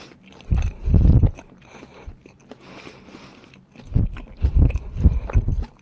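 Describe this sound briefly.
Close-miked biting and chewing of a pan-fried sea-worm pancake (jeon), full of sharp little crunches and clicks from the mouth.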